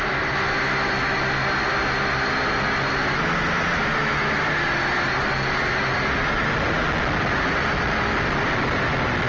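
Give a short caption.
JJRC H12C quadcopter's four motors and propellers running in flight, picked up very close by its own onboard camera. It is a loud, steady whine with several tones that drift slightly up and down as the throttle changes.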